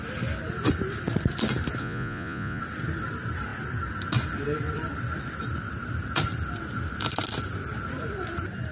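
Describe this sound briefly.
Long iron bar striking and prying at the soil and roots around a tree stump.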